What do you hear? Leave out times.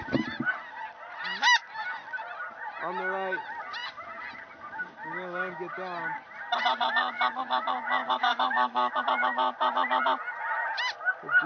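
A large flock of snow geese calling overhead: a constant clamour of many overlapping calls.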